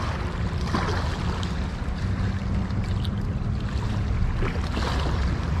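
Steady riverbank ambience: a low, fluttering rumble under an even hiss, with no distinct event standing out.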